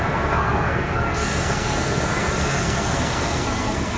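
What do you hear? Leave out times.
Steady low engine drone and cabin rumble inside a city transit bus as it pulls in and comes to a stop.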